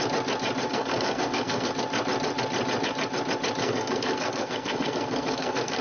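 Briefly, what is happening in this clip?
Brother NV2600 computerized embroidery machine stitching a design: rapid, even needle strokes over a steady motor tone, running without pause.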